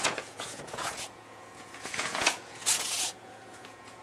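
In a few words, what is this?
handling noise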